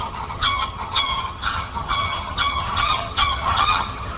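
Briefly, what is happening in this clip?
Geese honking, a long run of short repeated calls, with a few faint thin high whistles.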